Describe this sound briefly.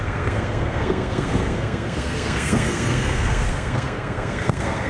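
Ice hockey arena ambience during a pickup game: a steady low hum and rushing noise.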